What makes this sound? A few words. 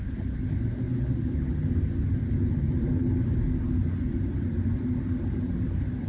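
rumble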